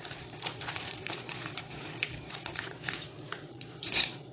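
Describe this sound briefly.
Plastic postal mailer and the plastic wrapping inside it crinkling and rustling as hands tear it open and unwrap the contents, in irregular bursts.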